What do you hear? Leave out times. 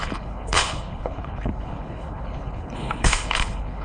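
Go stones being placed on a wooden Go board: about five sharp clacks, spaced irregularly.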